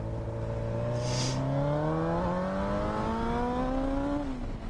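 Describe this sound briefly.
Sport motorcycle engine under way, its pitch climbing and falling with the throttle and jumping suddenly at a few gear changes, over steady wind noise.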